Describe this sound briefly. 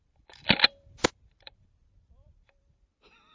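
Shots from a suppressed Tokyo Marui MK23 SOCOM gas airsoft pistol, heard as sharp pops.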